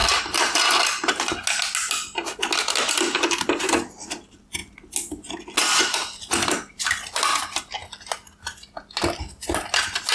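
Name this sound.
electric screwdriver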